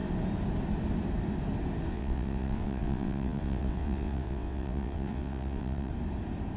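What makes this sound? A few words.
freight train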